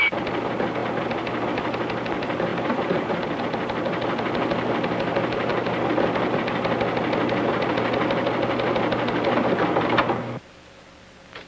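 A code-decoding machine clattering rapidly and steadily over a low hum, cutting off suddenly near the end. It starts right after the last of a series of short high beeping code tones.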